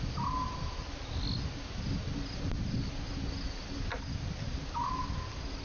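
Night crickets chirping steadily over a loud, steady low rumble. A short, slightly falling call comes twice, and there are a few sharp clicks.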